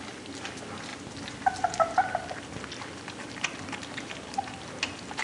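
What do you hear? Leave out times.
Young puppies eating moistened food from a plate, with wet lapping and chewing clicks.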